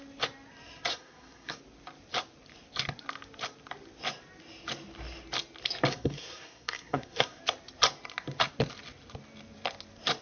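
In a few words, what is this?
slime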